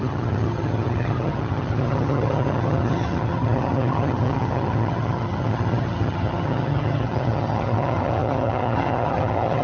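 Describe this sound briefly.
Construction-site machinery: a steady low engine hum with scattered knocks and clanks.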